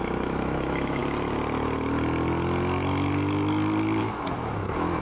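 Vento Nitrox 250's single-cylinder engine pulling under acceleration, its pitch rising steadily for about four seconds. It then drops abruptly and runs on at a steady lower pitch.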